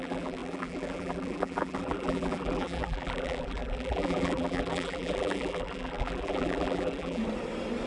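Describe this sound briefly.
Mountain bike rolling fast down a dry dirt singletrack: a steady rush of tyre noise on dirt and wind on the handlebar camera's microphone, with a few short clicks and knocks from the bike over bumps.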